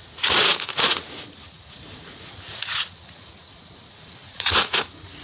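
Knife spine scraped down a mini ferrocerium rod: a few short, sharp rasping strikes, two close together near the start and one near the end. Each strike throws sparks onto the wood shavings, which catch fire.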